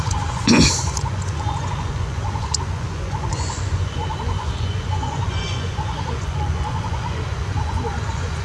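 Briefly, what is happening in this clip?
Outdoor ambience.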